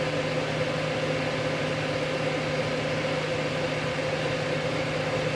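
Replacement 87 mm dual-ball-bearing cooling fans on a Radeon R9 390 graphics card spinning at full speed: a steady rush of air with a constant hum underneath.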